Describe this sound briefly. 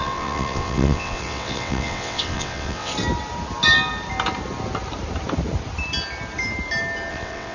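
Wind chimes ringing: scattered bell-like notes at several different pitches, struck at irregular moments, each ringing on and overlapping the next.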